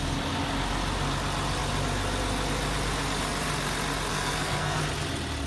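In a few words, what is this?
bus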